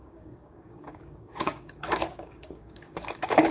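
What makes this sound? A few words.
medicine bottle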